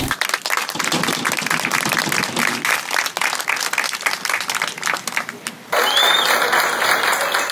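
Crowd applauding, a dense patter of many hand claps. About five and a half seconds in it gives way abruptly to a softer, steadier crowd noise.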